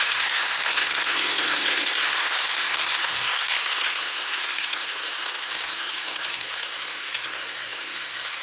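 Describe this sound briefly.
Model trains running on the layout track: a steady rattling clatter of wheels on rail with a faint motor whine.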